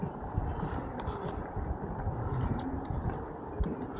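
Wind buffeting the microphone and road rumble from a moving electric scooter, with one sharp knock near the end.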